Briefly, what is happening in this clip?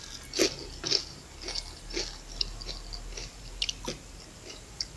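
A person biting into and chewing crispy fried onion rings.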